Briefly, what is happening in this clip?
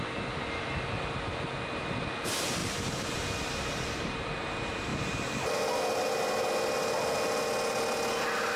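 Electric metro train at an underground station platform.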